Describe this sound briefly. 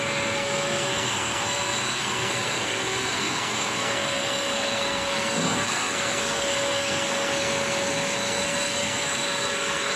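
BISSELL Crosswave wet/dry vacuum-mop running steadily, its motor holding an even whine as it scrubs and sucks up a wet spill from a tile floor.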